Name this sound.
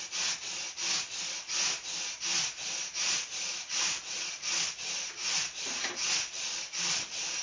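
wire brush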